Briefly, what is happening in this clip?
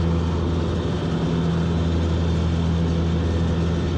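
Toro Groundsmaster 7210 zero-turn ride-on mower running steadily.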